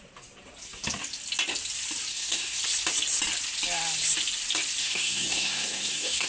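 Garlic sautéing in hot oil in a pan, a steady sizzle that grows loud about half a second in, with repeated clicks of a utensil stirring against the pan.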